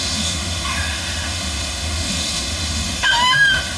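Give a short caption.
Wood ducks calling: a series of thin, steeply rising whistles.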